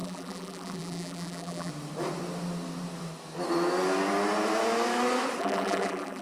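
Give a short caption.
Kawasaki Z900RS inline-four through an Akrapovič titanium slip-on with stainless header, heard on board under way.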